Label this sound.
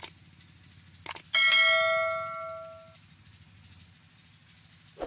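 ding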